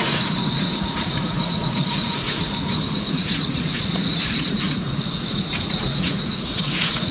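Steady high-pitched chorus of insects trilling, with a few faint clicks.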